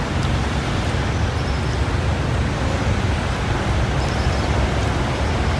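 Steady outdoor background noise: a fluttering low rumble under an even hiss, with a few faint short high chirps now and then.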